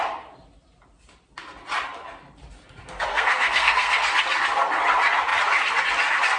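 A comb handle stirring a thick mix of hair dye and conditioning cream: a short knock about two seconds in, then a steady, rapid scraping and squelching from about three seconds on.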